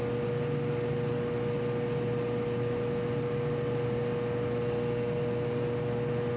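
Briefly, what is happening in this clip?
Steady machinery hum with a constant mid-pitched tone over faint hiss.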